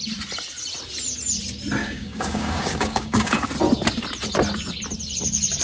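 A few faint, sharp clicks and taps as a pool cover's tie-down strap and hook are handled at the pool edge. A small bird chirps in a quick high trill near the end.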